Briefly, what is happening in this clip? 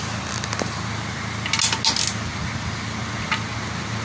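Irregular sharp metallic clicks and clinks of a socket wrench and bolts being handled against an aluminium engine block, some coming in quick clusters, over a steady low hum.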